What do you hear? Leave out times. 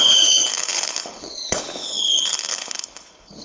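Fireworks going off.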